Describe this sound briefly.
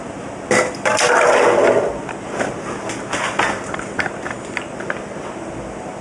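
A wire-mesh fryer basket holding small metal parts being lifted out of a parts washer's cleaning liquid.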